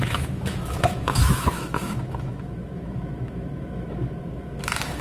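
Pages of a large picture book rustling and the book being handled close to a desk microphone, with scattered clicks and taps in the first two seconds, a quieter stretch, and another rustle near the end.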